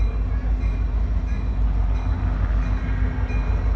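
Approaching diesel locomotive, a steady low rumble.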